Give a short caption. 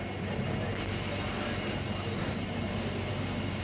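A steady, low machine hum, a motor or engine running without change.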